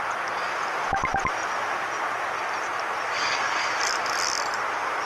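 Four sharp clicks in quick succession about half a second in, over a steady outdoor hiss, with a faint scratchy rustle later on.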